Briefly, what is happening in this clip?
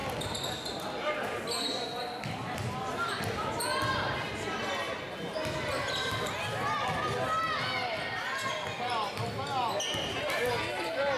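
Live basketball game in a gymnasium: the ball bouncing on the hardwood floor, shoes squeaking, and players and spectators calling out, echoing in the large hall.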